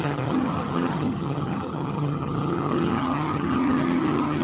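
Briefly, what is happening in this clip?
Motocross racing quad's engine being ridden hard around a track.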